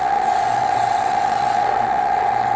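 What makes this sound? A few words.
pressure washer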